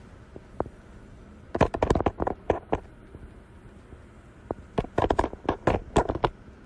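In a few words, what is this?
phone handling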